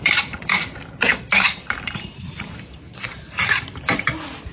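Metal spoon clinking against a steel bowl while mixing cream into pieces of soya chaap: a run of sharp clinks about every half second, a pause of about a second and a half, then a few more.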